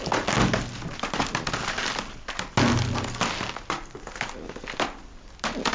Rumelange, Luxembourg - Breaking ice plates
Walking in big ice plates and breaking it.